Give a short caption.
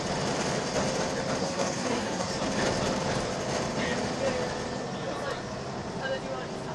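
Inside a Volvo B10BLE single-deck bus running at speed: steady engine and road noise with a held whine that drifts slowly up and down in pitch.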